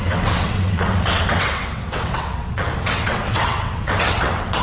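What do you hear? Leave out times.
Celluloid/plastic table tennis ball clicking off paddles and the table.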